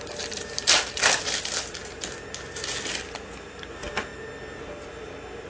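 Wrapper of a Polaroid 600 film pack being torn open and crinkled, in crackly bursts about a second in, again between two and three seconds in, and once near four seconds. Air conditioning hums steadily underneath.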